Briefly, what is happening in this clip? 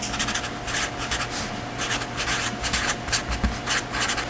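Handwriting.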